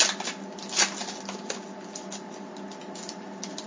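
Foil wrapper of a hockey card pack crinkling as it is opened and the cards are slid out. Two louder crackles come in the first second, followed by lighter, scattered crackling.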